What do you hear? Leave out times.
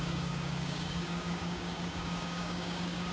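Boeing 777F's two GE90 engines idling on the ground.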